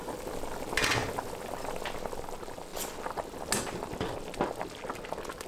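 A pot of Jamaican red peas soup with beef and ham bone boiling hard, bubbling steadily, with a few sharp knocks of a wooden spoon against the pot.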